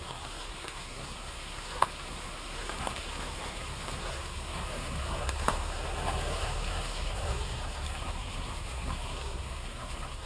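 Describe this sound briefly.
A vehicle driving slowly on a rough dirt track.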